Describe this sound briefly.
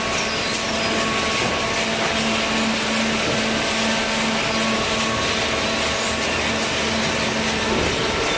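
Hydraulic waste-paper baler and its feed conveyor running.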